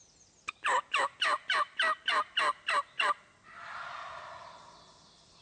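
Wild turkey calls: a run of about nine loud yelps, about three a second, followed about three and a half seconds in by a fainter, longer rattling gobble.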